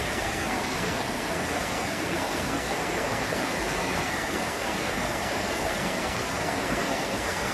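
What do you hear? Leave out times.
Steady rush of running stream water, even and unbroken.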